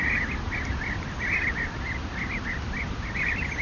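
A steady chorus of faint, short animal calls, several each second, high-pitched and close together.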